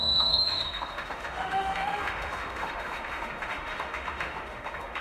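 A referee's whistle blows once, high and steady for about a second. Then spectators in a school gym applaud.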